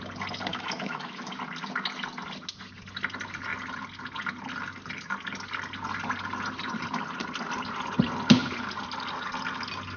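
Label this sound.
draining oil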